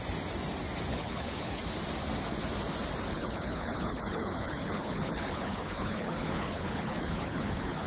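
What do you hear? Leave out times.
Fast mountain river rushing over rocky rapids and small cascades: a steady, unbroken rush of white water.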